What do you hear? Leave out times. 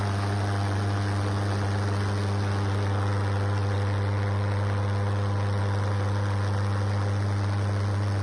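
Triple valveless (Lockwood-style) 150-pound-thrust pulsejet engine running at full output on liquid propane: a loud, steady, deep drone that holds the same pitch.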